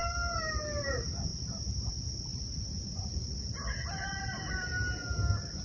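A rooster crowing twice, faint and far off: each crow a drawn-out call that drops in pitch at its end, the second about three and a half seconds in. A steady high insect trill runs underneath.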